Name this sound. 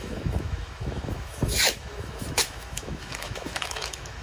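plastic bag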